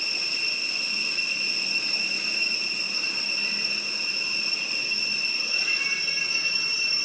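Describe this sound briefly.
Cicadas droning in a steady, high-pitched whine that holds the same pitch throughout.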